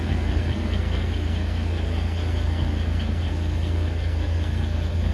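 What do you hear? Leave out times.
Outdoor night ambience.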